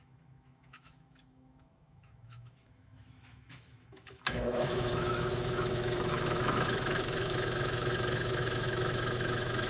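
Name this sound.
drill press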